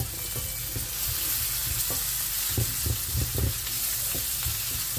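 Sliced onions and bell peppers sizzling in oil in a Tefal non-stick frying pan, with a wooden spatula scraping and knocking against the pan as they are stirred. The spatula strokes come thickest about three seconds in, over a steady sizzle.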